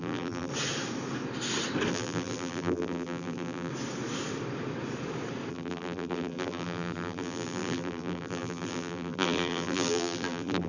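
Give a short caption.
Condor garbage truck with a McNeilus Autoreach automated side-loading arm working a row of curbside carts: the diesel engine and hydraulics run steadily, with sharp bangs of carts and lids at intervals and brief air-brake hisses.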